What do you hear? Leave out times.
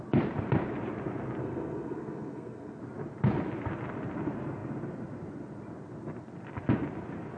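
Aerial firework shells bursting one after another.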